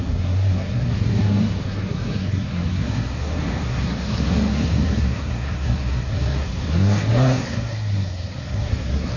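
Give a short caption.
Cars pulling away one after another, their engines revving up as they accelerate off.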